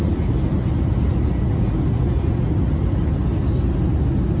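Jet airliner cabin during takeoff: a loud, steady low rumble of the engines and rushing air.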